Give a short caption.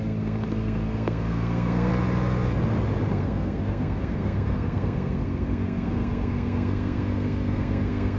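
KTM 1290 Super Duke R's V-twin engine under hard riding, heard from the rider's position: its pitch climbs under throttle several times.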